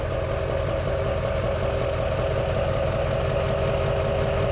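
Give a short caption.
Duramax diesel pickup engine idling with a steady low pulse.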